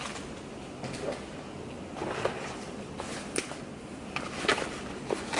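Handling noise from a black fabric tool-organizer pouch being lifted and opened: faint rustling and a few small clicks, then a short, louder rasp of the pouch near the end.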